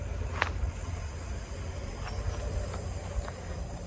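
Crickets chirping steadily in the evening, over a low rumble. A few short sharp clicks stand out, the clearest about half a second in.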